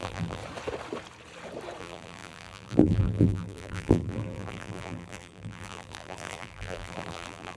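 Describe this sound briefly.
Water sloshing and splashing as a hooked fish thrashes at the surface near the bank.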